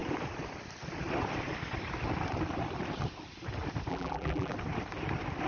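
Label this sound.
wind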